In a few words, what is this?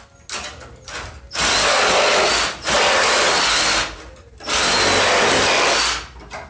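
reciprocating saw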